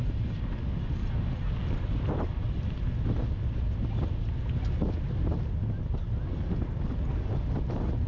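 Wind buffeting the microphone of a camera riding on a moving bicycle: a steady low rumble.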